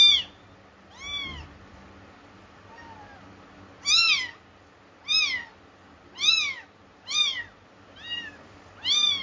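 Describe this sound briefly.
A ginger kitten meowing over and over.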